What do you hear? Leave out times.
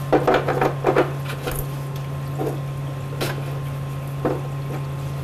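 Light plastic clicks and taps as a hole plug is pressed into a hydroponic garden's grow deck, over a steady low hum.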